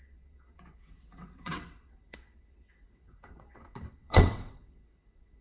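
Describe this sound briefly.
A few faint knocks and clicks.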